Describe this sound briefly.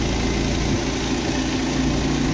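Woodland Mills HM122 portable bandsaw sawmill running steadily under load, its gas engine driving the band blade through a fir log. Wind buffets the microphone.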